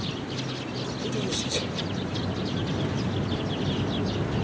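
Small birds chirping in quick, short calls throughout, over steady outdoor background noise, with two brief sharp sounds about one and a half seconds in.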